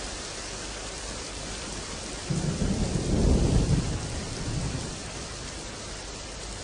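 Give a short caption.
Heavy rain falling steadily.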